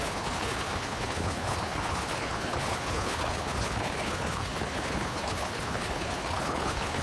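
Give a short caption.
Steady rain falling on the fabric of an inflatable tent, heard from inside.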